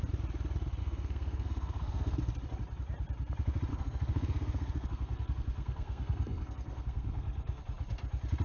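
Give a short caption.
Royal Enfield Himalayan's 411 cc single-cylinder engine running under way on a dirt track, heard from a camera on the bike, with a low rumble of wind and ground noise.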